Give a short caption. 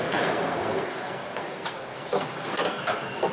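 Car assembly line: a steady hum and hiss of background noise with scattered sharp clicks and light knocks from parts and tools.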